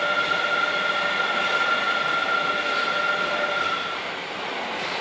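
Osaka Metro 30000 series electric train arriving at a platform, its VVVF inverter giving a steady high whine over the rolling noise as it brakes. The whine cuts off about three and a half seconds in, leaving a steady hiss.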